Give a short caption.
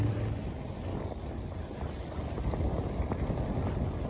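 M35 deuce-and-a-half army truck's multi-fuel engine running on the move, its revs climbing and falling again and again as it pulls through the gears, with a whine that rises and falls with engine speed.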